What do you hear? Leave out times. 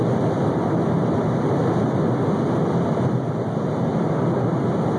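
Steady road noise heard inside a car cruising on a highway: an even rumble of tyres and wind with no distinct events.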